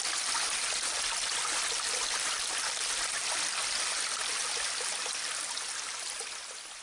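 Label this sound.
stream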